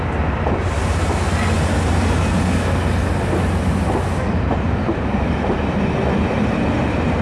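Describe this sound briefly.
Class 68 diesel locomotive running at low speed.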